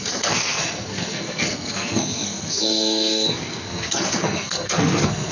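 Automatic steel chain making and welding machine running, with continuous metallic clattering and knocking from its link feeding and bending mechanism. About two and a half seconds in, an electric buzz lasting under a second sounds as the copper electrodes resistance-weld a link.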